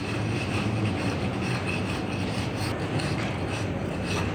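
A flat hand planer scraping in repeated strokes over rammed, damp green molding sand (silica sand with water and binder), levelling the mold surface. The sound is a steady gritty rubbing.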